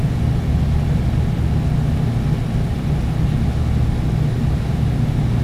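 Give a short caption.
Steady low rumbling hum of background noise, with no distinct events.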